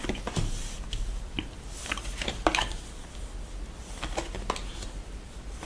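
Oracle cards drawn from the bottom of a deck and laid down one by one on the table: a few faint, scattered slides and taps of card on card and card on table.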